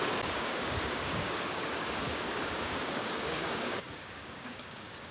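Shallow rocky stream running over stones: a steady rush of water that cuts off suddenly about four seconds in, leaving a much quieter background.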